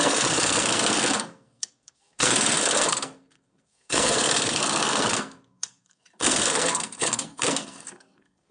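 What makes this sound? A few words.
air tool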